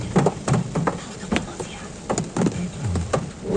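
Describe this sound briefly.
Inside a car in an automatic car wash: scattered drips and taps of water on the body.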